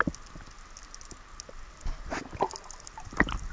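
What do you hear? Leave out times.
Muffled water noise picked up by an underwater camera.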